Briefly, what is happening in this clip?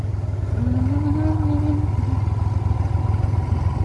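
A vehicle's engine droning steadily as it drives.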